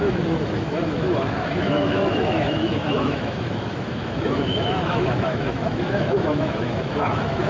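Indistinct voices of people talking over steady city street traffic noise, with one brief sharp sound about six seconds in.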